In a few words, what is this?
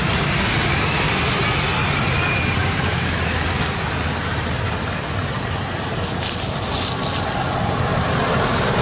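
vehicle engine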